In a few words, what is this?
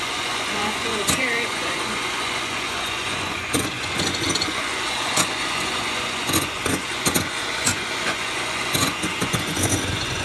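hand mixer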